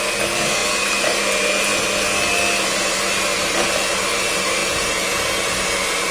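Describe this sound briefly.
Tefal Prep'line electric hand mixer running, its beaters whipping hot sugar syrup and gelatin at low speed.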